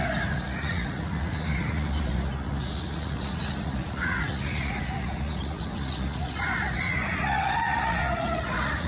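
Crows cawing in several short bouts, about four seconds in and again from about seven to nine and a half seconds, over a steady low hum.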